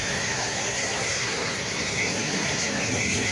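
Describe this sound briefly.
Loaded coal hopper wagons rolling past close by: a steady rumble with the clatter of steel wheels on the rails.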